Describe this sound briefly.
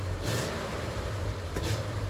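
Freshly rebuilt Ford flathead V8 in a 1939 Ford cabover truck starting.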